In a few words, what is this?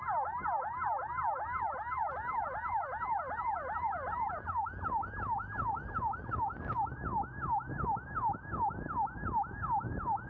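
siren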